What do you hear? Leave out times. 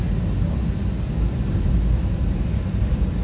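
Airplane cabin noise: the steady, loud low rumble of the airliner's engines and rushing air, heard from inside the passenger cabin.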